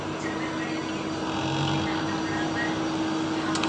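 Centurion Scientific C2 Series benchtop centrifuges running at speed, a steady even hum with one held tone. A couple of faint clicks near the end.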